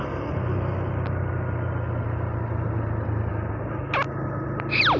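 Honda Revo 110 single-cylinder four-stroke engine running steadily while the motorcycle is ridden. Near the end come two brief high sounds that fall sharply in pitch, the second one louder.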